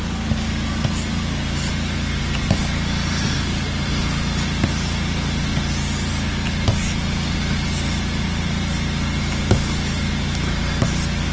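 Pen stylus strokes scratching faintly across a graphics tablet, with several sharp taps of the pen, over a steady low drone from lawn mowers running outside.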